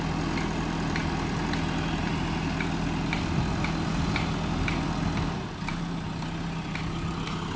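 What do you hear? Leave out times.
JCB backhoe loader's diesel engine running steadily while the backhoe arm digs.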